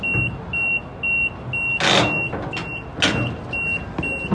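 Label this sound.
forklift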